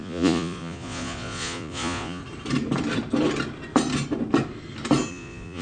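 Thin sheet-metal panels of a TOPS folding hobo stove clinking and clattering as they are handled. A series of irregular light metallic knocks, some against the wooden tabletop.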